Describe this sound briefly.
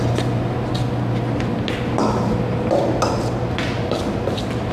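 Hand mixing flour and melted butter in a stainless steel bowl, with irregular light knocks and clinks of the metal bowl against the counter and fingers, over a steady low hum.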